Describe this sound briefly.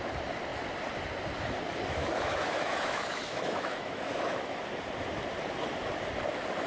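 Small choppy waves breaking and washing up a shore at high tide.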